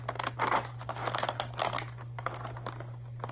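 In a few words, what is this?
plastic packaging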